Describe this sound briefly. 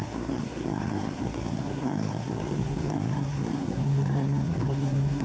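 Black-and-white kitten purring close up.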